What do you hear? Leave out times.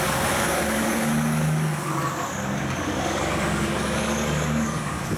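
Heavy diesel trucks running as they pass and pull away: logging trucks and a flatbed truck laden with bags of cement. A high whistle rises and falls again and again over the engine sound.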